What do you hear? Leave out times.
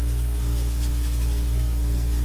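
Mechanical pencil shading on paper, a faint rubbing scratch of strokes, over a steady low hum with a regular throb.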